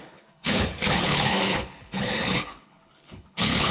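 Cordless drill-driver running in three short bursts, the middle one shorter and quieter, backing out the bolts that hold a block-off trim plate on a steel front bumper.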